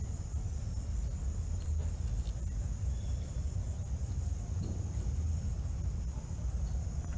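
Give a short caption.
Steady, high-pitched trilling chorus of insects such as crickets, with a low rumble underneath and a few faint bird chirps scattered through.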